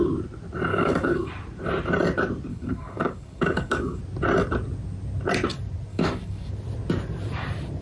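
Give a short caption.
Dressmaking shears trimming a seam allowance of sheer bra tulle.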